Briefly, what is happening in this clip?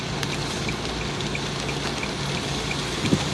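Car cabin sound while waiting at a light in the rain: a steady low engine idle hum and an even wash of rain and road noise, with a steady light ticking.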